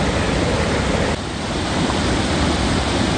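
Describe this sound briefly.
Steady, loud rush of water pouring over the granite lip of Sengataki Falls, heard from right at the top of the drop.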